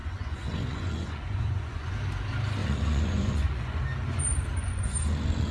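English bulldog snoring while awake: a low, steady snore carried on its breathing, typical of the breed's short, flat-faced airway.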